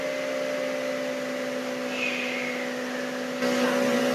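Steady hiss of noise over a constant low hum and higher steady tones, the kind of static-filled instrumental transcommunication (EVP) recording in which voices are claimed to be heard. A faint wavering whistle comes about two seconds in, and the hiss turns louder and brighter near the end.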